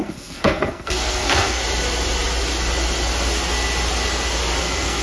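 A few clicks and knocks from handling the upturned robot vacuum, then, about a second in, the steady whir and hum of the robot vacuum running across a hardwood floor.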